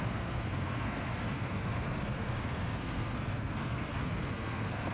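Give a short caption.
Debris flow of boulders and muddy water pouring down a gully past a waterfall: a loud, steady rumbling rush.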